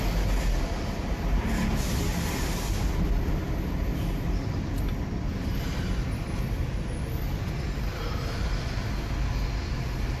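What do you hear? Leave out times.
Steady engine and road rumble from inside a moving vehicle in city traffic, with a few short knocks or rattles.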